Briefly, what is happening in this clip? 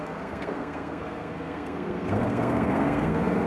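Offroad pickup truck's engine revving hard under load while climbing through snow, its pitch rising and falling.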